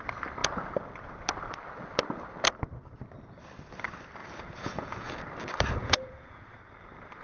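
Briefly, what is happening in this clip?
Fireworks going off: many sharp bangs and cracks at irregular intervals.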